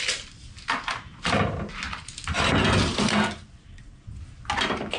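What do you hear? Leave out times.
A metal T-square straight edge scraping and knocking as it is slid and repositioned on a wooden board, with a marker rubbing along it to draw a line.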